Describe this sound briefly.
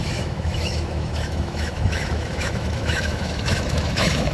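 Wind rumbling on the microphone outdoors.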